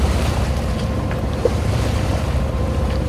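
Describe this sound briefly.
A boat's engine runs steadily with a low rumble and a faint steady whine, under wind buffeting the microphone and a wash of water.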